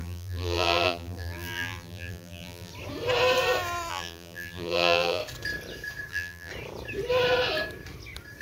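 Repeated animal calls: four drawn-out, wavering cries about two seconds apart, with fainter calls between them.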